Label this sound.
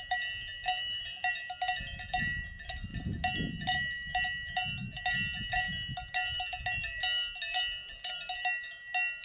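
cowbell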